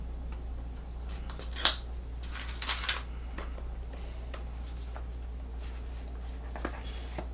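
Cardboard and paper packaging of an Apple Pencil Pro box being handled and opened by hand: two brief scraping, rustling sounds about two and three seconds in, then a few light clicks and taps.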